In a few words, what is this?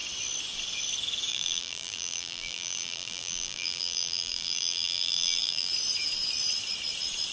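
cricket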